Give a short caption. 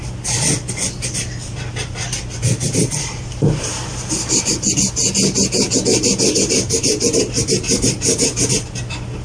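Felt-tip marker scribbling on paper, quick back-and-forth colouring strokes that come in runs with short pauses between.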